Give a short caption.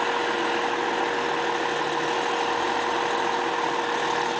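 Fire ladder truck running at the station, with a steady high-pitched whine throughout.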